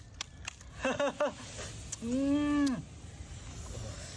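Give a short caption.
Short wordless vocal exclamations from a man.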